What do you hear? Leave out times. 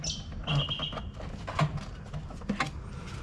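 Clicks and knocks of hands working at the plastic cassette-toilet compartment in a caravan's side hatch.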